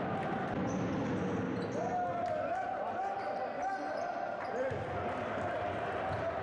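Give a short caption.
Live basketball game sound in a reverberant sports hall: the ball bouncing on the hardwood court under players' shouts and crowd voices.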